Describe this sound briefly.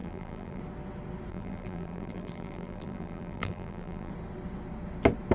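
Light clicks and metal knocks from a cleaning rod and revolver being handled and set down.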